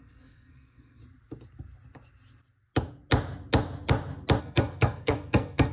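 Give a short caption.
Hammer tapping a steel roll pin punch to drive out the roll pin that retains the firing pin in a Ruger 10/22 bolt held in a bench block.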